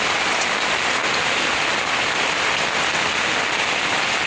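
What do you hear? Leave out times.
Steady rain falling, an even hiss with a few faint drop ticks.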